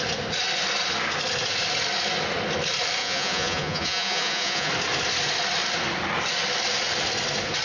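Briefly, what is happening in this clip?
A hand-operated chain block being worked.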